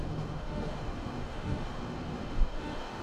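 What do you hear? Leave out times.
Truck engine idling, a steady low hum.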